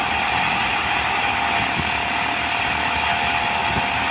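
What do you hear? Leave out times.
A moving auto-rickshaw running steadily along a city road, with engine, road and wind noise and a constant whine.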